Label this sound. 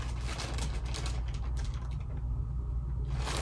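plastic packaging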